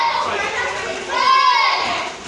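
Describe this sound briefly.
Children's voices shouting in a large hall.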